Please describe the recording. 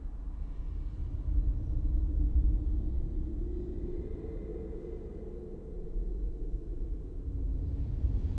Soundscapes > Other
Here's a wind recording that I made by blowing into my microphone and then applying reverb and stretching to the audio.